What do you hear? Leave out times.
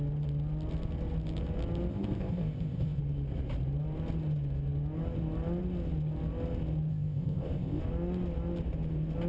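Volkswagen Golf GTI rally car's engine heard from inside the cabin, its revs rising and falling again and again under hard driving.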